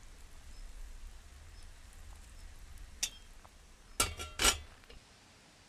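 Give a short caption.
Liquid poured in a steady stream into a metal camp cup over a grilled rice ball, with scattered light clicks.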